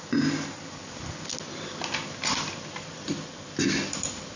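A few scattered short clicks and soft knocks over low room hiss.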